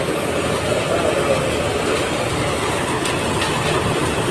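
Steady mechanical running noise, with a few faint ticks about three seconds in.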